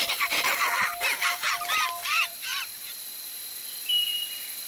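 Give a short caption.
Countryside field ambience.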